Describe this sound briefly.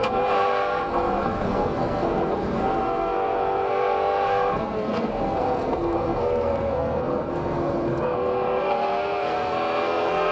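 2017 Ford Shelby GT350's 5.2-litre flat-plane-crank V8 under hard acceleration, picked up by a microphone at the exhaust.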